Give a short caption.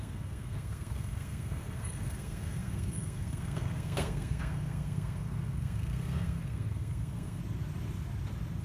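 Steady low engine rumble, with a few short sharp knocks.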